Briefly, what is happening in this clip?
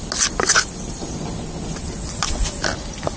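Scattered clicks and taps of a metal spoon and spice containers against a stainless steel mixing bowl while spice powders are added to chicken and potatoes, some taps with a brief metallic ring.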